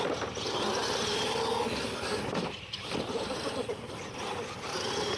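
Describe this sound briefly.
Radio-controlled monster trucks racing on dirt: motors whining and wavering in pitch as the throttle changes, over a hiss of tyres on loose dirt.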